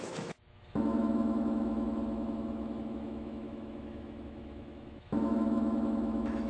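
A gong struck twice, about four seconds apart. Each stroke rings on with a deep, full tone that slowly fades. Before the first stroke there is a moment of scuffling from the sparring.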